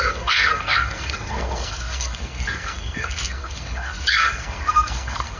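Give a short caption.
Six-week-old boxer puppies giving short, high-pitched yelps and whines.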